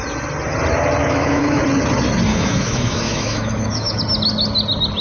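Garbage truck driving past, its engine running with a steady low drone over road noise. A run of quick, high, falling chirps comes in a little past the middle.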